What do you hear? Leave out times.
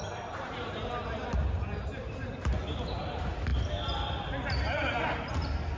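A basketball bouncing on a hardwood gym floor during play, with sharp thuds at intervals. Players' voices echo in a large indoor sports hall.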